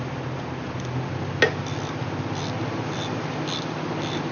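Socket ratchet wrench clicking on its back-strokes as a bracket bolt on the turbo's VGT solenoid is run down: one sharp click, then a short burst of ratchet clicks a little over every half second.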